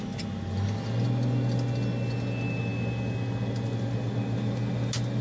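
Aircraft engine running with a steady low hum that steps up slightly in pitch about half a second in. A sharp click sounds near the start and a louder one near the end, with a few faint ticks between.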